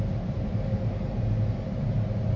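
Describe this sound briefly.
Steady engine and road rumble heard from inside a moving vehicle's cab, with a faint steady hum above it.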